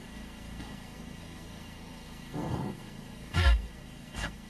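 Steady low hum of a car cabin with the engine idling. The stereo head unit gives three short bursts of sound as it switches audio source, the loudest about two-thirds of the way through.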